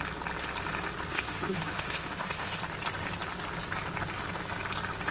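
Laksa broth simmering in a pot: faint, soft bubbling with scattered small pops.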